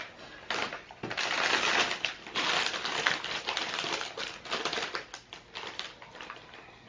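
Foil snack bag crinkling as it is pulled from a pile of packaging and turned over in the hands, a dense crackle that eases off in the last couple of seconds.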